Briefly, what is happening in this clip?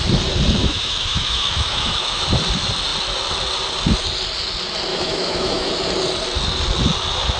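Sky cycle, a bicycle hung from an overhead steel cable, rolling along the cable with a steady whirring hum, with wind gusting in low rumbles on the microphone.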